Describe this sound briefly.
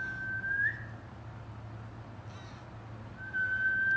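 Clear whistling.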